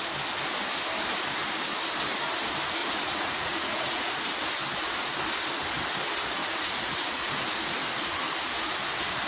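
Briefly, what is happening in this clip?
Steady rain falling on a waterlogged street, an even hiss that does not let up.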